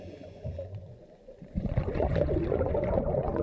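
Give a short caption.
Scuba diver breathing through a regulator underwater.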